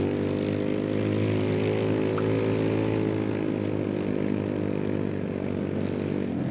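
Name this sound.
scooter engine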